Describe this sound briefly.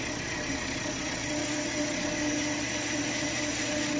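Nova Voyager DVR drill press drilling a 15/16-inch hole through 1-inch mild steel at low speed, about 250 RPM. A steady hum and whine from the spindle drive, with the cutter grinding in the steel, growing slightly louder as the feed goes on.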